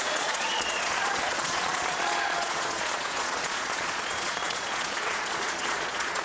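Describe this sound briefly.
Audience applauding, a dense steady clapping with a few voices calling out over it.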